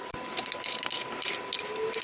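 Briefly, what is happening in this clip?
A spoon and a ladle scraping and clinking against aluminium mess tins as cooked food is scooped out: a run of irregular short scrapes and clinks.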